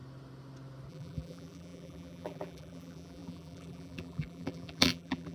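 Light clicks and taps from a vape mod being handled, then one sharp knock about five seconds in as the mod is set down on a wooden table, over a steady low hum.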